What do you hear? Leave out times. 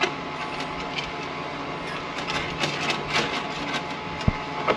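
Irregular clicks, scrapes and knocks of a steel fish tape and electrical cables being handled and worked through a ceiling opening and down inside a wall, over a faint steady hum.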